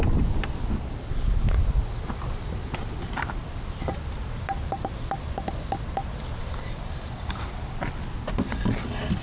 Grass Lake Sanctuary - Barn Sounds
The barn was built in the late 1800s. These are the sounds of me pushing open the door and walking around inside...